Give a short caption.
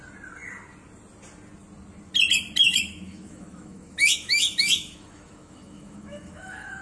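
Sooty-headed bulbul (kutilang) singing.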